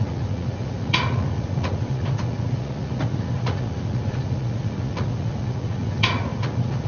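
Sharp, slightly irregular ticks, about one or two a second, two of them louder, over a steady low hum.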